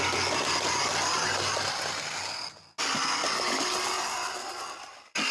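A NewBright 1:10 Grave Digger RC monster truck driving, its electric motor and gearbox running with a gritty, ratcheting gear noise. The sound fades and is cut off twice, each time restarting abruptly.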